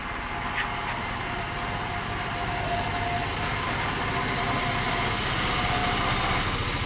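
Motor traffic on the road: a vehicle engine drawing nearer and passing, growing louder until about six seconds in and easing off slightly after, with one short click about half a second in.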